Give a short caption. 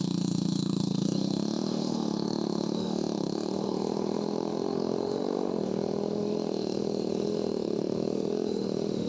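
An engine running steadily at an even speed.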